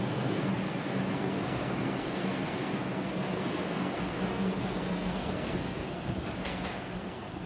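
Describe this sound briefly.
R142 subway train pulling out of the station.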